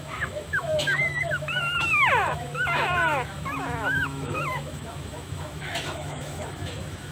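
Young nursing puppies whimpering: a run of high, wavering cries that slide up and down in pitch, loudest around two to three seconds in, dying away by about four and a half seconds.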